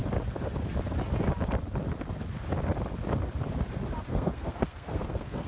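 Water splashing irregularly as fish thrash in a net and are scooped out with a long-handled dip net, with wind on the microphone.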